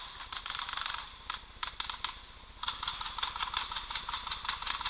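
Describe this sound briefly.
Paintball markers firing in fast strings of sharp pops, shot after shot with hardly a break.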